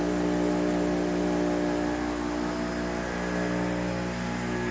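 Multiscore MR 21 panel rip saw running with no panel feeding through: a steady machine hum made of several held tones, with no cutting sound.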